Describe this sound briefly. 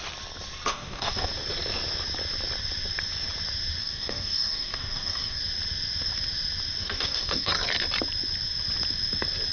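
Pork ribs braising in a wok.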